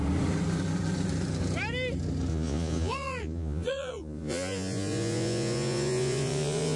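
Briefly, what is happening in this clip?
Supercharged 6.2-litre Hemi V8 of a 2022 Dodge Challenger SRT Hellcat pulling hard in a race, heard from inside its cabin.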